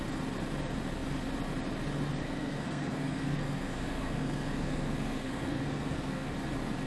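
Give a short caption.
Steady background hum and hiss of the room.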